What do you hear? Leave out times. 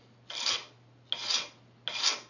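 A hand file rasping on a small metal bearing cover clamped in a bench vice.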